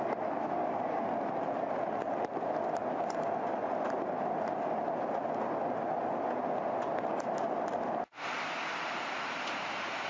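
Steady noise of a storm's wind and heavy rain. About eight seconds in it drops out briefly and is followed by a quieter, hissier stretch of storm noise.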